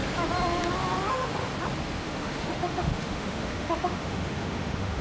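A hen clucking softly: one faint wavering call of about a second near the start, then a couple of short quiet notes.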